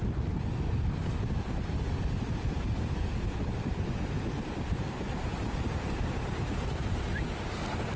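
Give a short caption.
Small waves washing in over a shallow sandy beach, with wind noise on the microphone; a steady sound throughout.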